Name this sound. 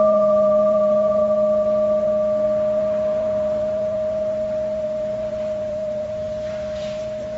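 singing bowl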